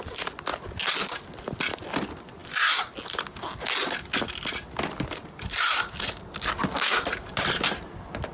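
Clear packing tape being pulled off a handheld tape dispenser in repeated short, rasping rips, about one a second, as it is run over a parcel.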